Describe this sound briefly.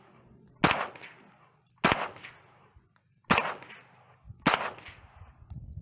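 Smith & Wesson M&P 15-22 semi-automatic .22 LR rifle firing Aguila Super Extra hollow points.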